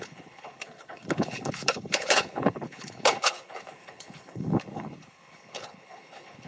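Aluminium half-round gutter and metal gutter hangers clicking and clanking as the gutter is set into the hangers and worked with a hand tool. There is a run of sharp metallic clicks and knocks, a heavier knock about four and a half seconds in, and then quieter handling.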